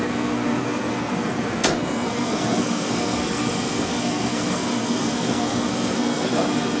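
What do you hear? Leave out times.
Steady hum of an X-ray photoelectron spectrometer's vacuum pumps.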